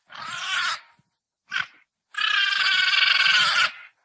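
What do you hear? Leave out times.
Alpacas calling: a run of about nine short, high-pitched calls with silences between them.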